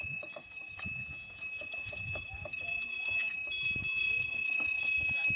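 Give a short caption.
Neck bells on a pair of bullocks ringing and jingling steadily as the team walks, pulling a wooden cart. Occasional low thumps sound underneath.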